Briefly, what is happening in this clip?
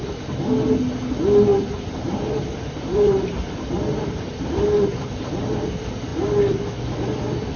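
Brastemp BWK14 top-load washing machine agitating a load of towels in water.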